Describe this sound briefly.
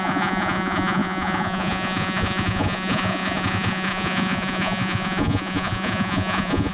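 Fendt 942 tractor's six-cylinder diesel engine running steadily, pulling a Massey Ferguson 2290 big square baler at work in the field, with the baler's machinery adding to the steady drone and a constant whine.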